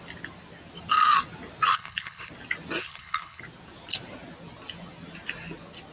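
Close-up crunching of a person biting into and chewing Flamin' Hot Limón Crunchy Cheetos: irregular crisp cracks, the loudest about a second in, growing sparser toward the end.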